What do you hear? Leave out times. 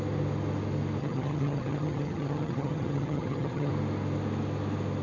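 Steady low electrical-style hum with a faint hiss underneath, unchanging throughout.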